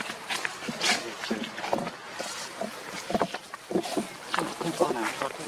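Voices chattering in short, broken bursts, with scattered clicks and rustles among them.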